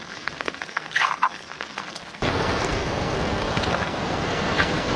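Rain falling: a moderate patter with a few short sharp sounds, then about two and a half seconds in it jumps suddenly to a loud, dense downpour that stays steady.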